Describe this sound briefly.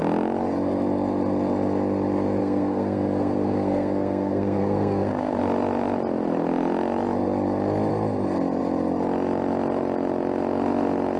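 ATV engine running steadily under load while towing sleds across snow.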